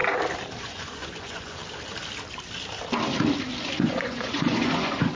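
Handfuls of wet lotus seeds scooped out of water and dropped into a metal bowl: water trickles and splashes off the hands, and the seeds land with several sharp clattering knocks in the second half.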